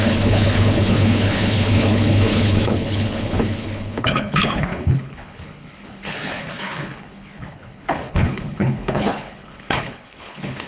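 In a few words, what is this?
frying pan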